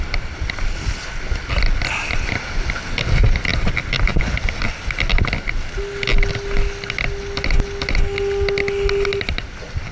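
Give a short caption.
Lake waves sloshing against the breakwall's stone blocks, with rumbling wind on the microphone and many short scuffs and taps of hands and shoes on the rock.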